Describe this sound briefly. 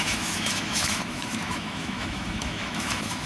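Paper pages of an instruction booklet being handled and turned, rustling and crackling.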